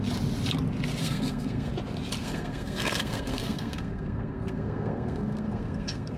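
A person eating a double cheeseburger: a short hummed vocal sound with a gliding pitch at the start, then chewing and biting with small clicks, and the foil-lined wrapper crinkling, loudest in a brief rustle about halfway through.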